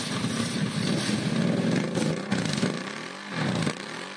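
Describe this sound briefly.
ATV (quad bike) engines running and revving in deep water, with splashing and churning water.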